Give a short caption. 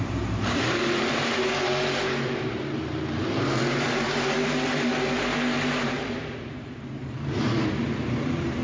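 Monster truck's supercharged V8 engine revving hard, its pitch rising and falling as the truck accelerates and turns on the dirt.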